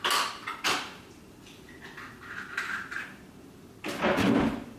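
Household handling sounds, likely a door or cupboard: two sharp knocks in the first second, a faint rustle, then a louder, half-second clatter near the end.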